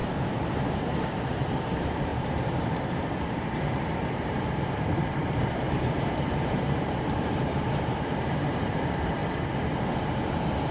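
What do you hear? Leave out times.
Steady road and engine noise inside a car's cabin at highway speed.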